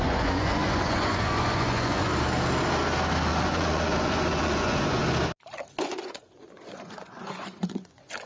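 A Liebherr mobile crane's diesel engine running steadily, with a deep low rumble under a dense noise. It cuts off suddenly about five and a half seconds in, and quieter clicks and trickling water from a muddy toy truck being handled follow.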